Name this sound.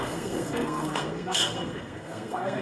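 bike pedal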